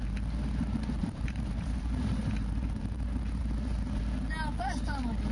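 Off-road 4x4's engine running steadily at low speed, heard from inside the cab as it crawls along a rutted mud track, with a few short knocks and rattles from the bodywork and suspension.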